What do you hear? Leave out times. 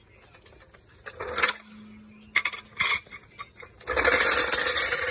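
Car jack being let down and worked out from under the car.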